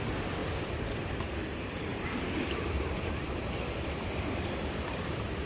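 Steady rush of surf on a rocky shore, mixed with wind noise on the microphone that gives a low rumble, and a few faint clicks.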